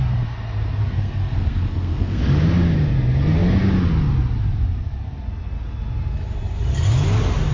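1958 Cadillac's 365 cubic-inch V8 running at idle under the open hood, revved up and back down twice about two and a half seconds in, then revved again near the end.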